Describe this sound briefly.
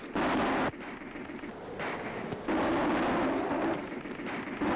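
A series of explosions over a continuous rumble and hiss.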